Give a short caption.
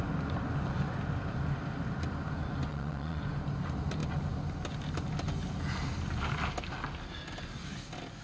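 Car cabin noise while driving.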